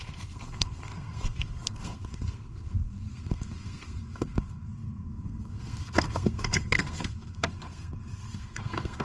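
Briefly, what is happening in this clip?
Small clicks and knocks of a hand fitting bolts up under the dash.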